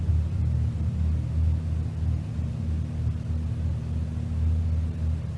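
Cessna 162 Skycatcher's four-cylinder Continental O-200 engine idling as the plane taxis slowly, a steady low drone heard from inside the cabin.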